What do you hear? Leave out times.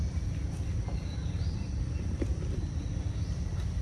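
Forest ambience: a steady high-pitched insect drone.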